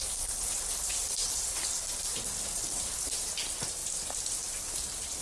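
Shower spray running steadily, with a low hum underneath.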